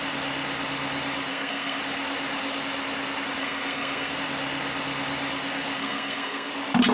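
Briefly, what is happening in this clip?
Cooling fans of a 12-volt Peltier cooling module running with a steady hum and a low tone. A few short knocks from handling the bucket and thermometer come through it.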